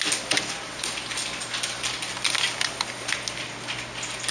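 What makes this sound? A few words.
clicks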